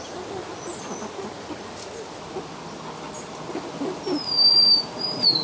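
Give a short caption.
Backyard hens clucking softly as they feed.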